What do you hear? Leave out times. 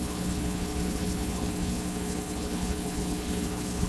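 Steady electrical mains hum with a hiss on the sewer inspection camera's recording, with a handful of faint single clicks spread out.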